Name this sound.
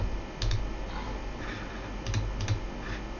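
mouse and keyboard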